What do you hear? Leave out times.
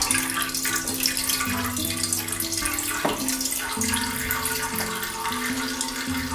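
Whey draining in a thin, steady trickle from a hanging cheesecloth bag of cheddar curds into a pot of whey below.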